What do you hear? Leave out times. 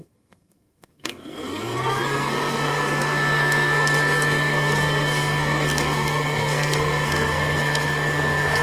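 Casdon toy Dyson DC22 cylinder vacuum cleaner running on suction.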